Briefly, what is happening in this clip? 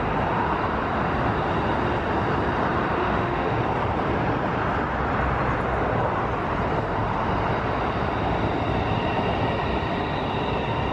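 CR400AF-A Fuxing Hao high-speed electric multiple unit running past at low speed as it pulls into a station: a steady rumble of wheels and running gear with faint steady tones above it.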